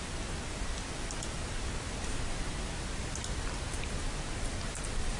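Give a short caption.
Computer mouse clicking.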